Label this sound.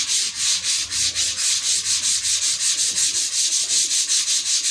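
hand sanding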